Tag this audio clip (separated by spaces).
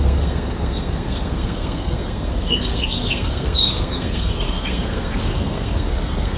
birds pacific rain-forest field-recording trail rainforest bird nature national-park volcanoes-national-park jungle hawaii south-pacific